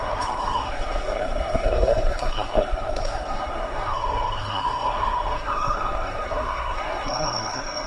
cryptomeria session in the forest at puy lepine - KODAMA session
session recorded by KODAMA during residency at APPELBOOM, September 2009